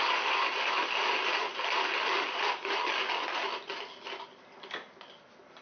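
Timemore Chestnut C2 hand coffee grinder being cranked, its conical burrs crunching through whole coffee beans in a fast, continuous rattle. The grinding fades out about two thirds of the way through, leaving a few light clicks.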